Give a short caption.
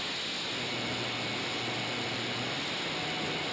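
Pitts S-1 aerobatic biplane's piston engine and propeller running in flight, under a heavy rush of wind over the camera.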